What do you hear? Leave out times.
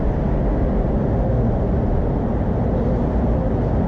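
Feral European honeybees buzzing at their nest in a tree hollow: bees flying close by pass as wavering hums over a steady low rumble.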